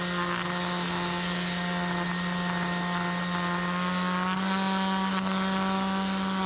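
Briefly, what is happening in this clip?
A small motor, as in a power tool, running at a steady speed.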